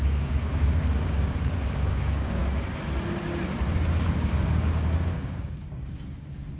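Steady low rumble of street traffic outdoors, which drops to a much quieter indoor background about five and a half seconds in.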